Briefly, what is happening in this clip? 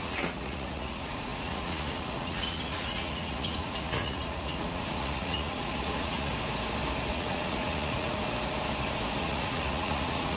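A Ginifon aluminium cutting saw with pneumatic clamps runs with a steady motor hum.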